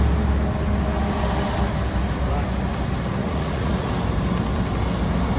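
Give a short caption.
Scania R730's 16-litre V8 diesel engine running as the truck drives, heard through the open cab window on the exhaust side.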